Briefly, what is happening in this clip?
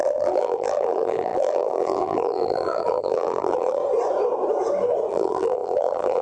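A chorus of many kennelled shelter dogs barking and howling at once, a steady unbroken din.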